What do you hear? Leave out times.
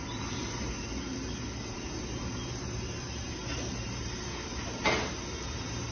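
Standing 285-series Sunrise Express electric trains humming at a station platform.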